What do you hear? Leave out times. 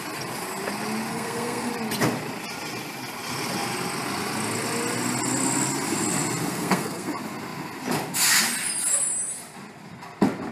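CNG Mack/McNeilus rear-loader garbage truck running at the curb, its engine pitch rising and falling, while recycling bins are dumped into the hopper with a series of sharp bangs and clatters.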